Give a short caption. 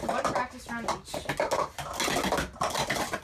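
Plastic sport-stacking cups clattering as two people stack and unstack them at speed in a cycle race.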